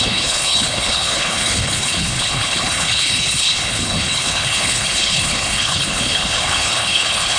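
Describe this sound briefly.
Eurocopter EC135 air ambulance helicopter running at full power, its turbines and rotor making a loud steady noise as it lifts off and climbs away.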